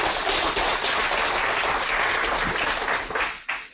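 Audience applauding, many people clapping at once, dying away near the end.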